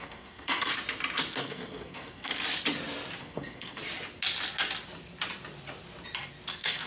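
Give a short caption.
Hand wrench working the metal bolts on the flange of a CheckPoint 8428 chemical injection pump motor. It makes irregular metallic clinks and clicks as the bolts are snugged down in turn.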